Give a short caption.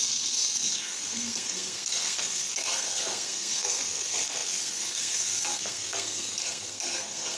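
Chopped onion, green capsicum and tomato sizzling in oil in a metal kadai, stirred with a metal spatula. The sizzle is a steady hiss throughout, with scattered scrapes and taps of the spatula against the pan.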